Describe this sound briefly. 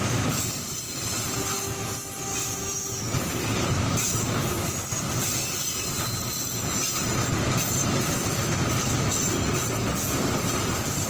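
Container freight train approaching and passing on a curve, headed by a CC 201 diesel-electric locomotive.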